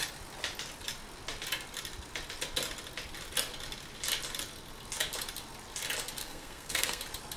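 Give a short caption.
A bicycle drivetrain running with the rear wheel spinning: the chain turns over a Shimano 7-speed cassette and through a Shimano Acera rear derailleur, a steady chain rattle with many irregular sharp clicks and clacks throughout.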